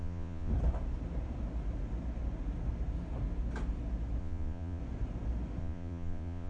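Seattle Link light rail train running, heard from inside the car: a steady low rumble of the train on the track, with a short knock about a second in and a sharp click near four seconds in.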